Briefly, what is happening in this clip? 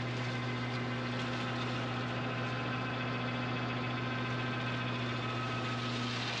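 Compact TYM diesel tractor running steadily under load, driving a rear PTO flail mower as it chops dry grass and brush.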